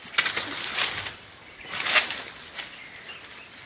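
Leaves and twigs of a sweet lime tree rustling in several short bursts, the loudest about two seconds in, as someone moves among the branches.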